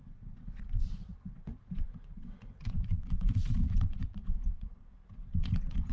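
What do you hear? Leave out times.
Typing on a computer keyboard, in runs of keystrokes broken by short pauses.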